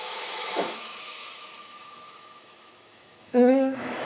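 Compressed air hissing as the Morgan G-100T injection molding machine's pneumatic clamp closes on the mold: a steady hiss with a faint whistle in it, fading away over a couple of seconds. The clamp does not quite close fully on the mold.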